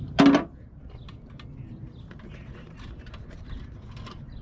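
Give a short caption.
Ratchet wrench clicking as it turns a 14 mm socket on a wiper arm pivot nut, a run of sharp clicks.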